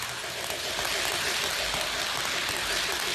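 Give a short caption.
Lionel Polar Express O-gauge passenger cars rolling on FasTrack toy train track.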